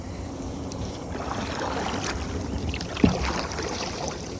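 Water sloshing and splashing around a plastic kayak, with one knock on the hull about three seconds in.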